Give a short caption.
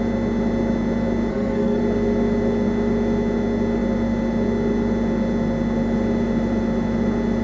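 Steady electrical hum with hiss underneath, unchanging throughout.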